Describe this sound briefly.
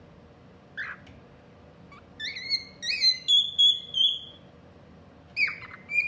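Albino pearl cockatiel chattering in short runs of chirps and whistled notes, about eight bursts of a few notes each with pauses between.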